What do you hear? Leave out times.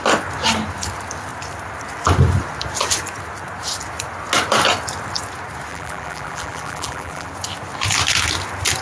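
A herd of guinea pigs nibbling vegetables, a faint steady crunching. It is broken now and then by a few sharp knocks and chops from food being handled at a table.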